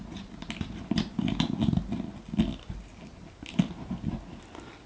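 Fingernails picking and scratching at the seal of a small plastic toy capsule, with irregular clicks, taps and rustling handling noise.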